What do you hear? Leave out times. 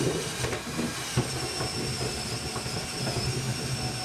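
Cordless drill turning a long auger bit down through the OSB subfloor.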